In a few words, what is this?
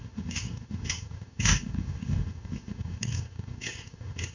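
handling noise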